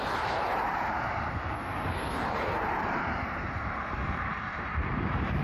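ACA P-50 rotating outdoor warning siren sounding a steady alert tone, swelling and fading about every two to three seconds as its horn sweeps around.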